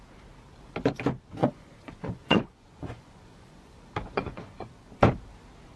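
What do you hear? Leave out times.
Rusty cast-iron and steel jack parts being dropped into a plastic tub of liquid.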